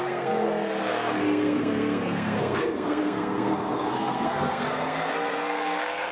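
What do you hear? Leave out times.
V8 engine of the No. 02 2010 Ford Fusion NASCAR Canadian Tire Series stock car running hot laps on an oval. The engine pitch climbs and falls over and over as the car accelerates down the straights and lifts into the turns.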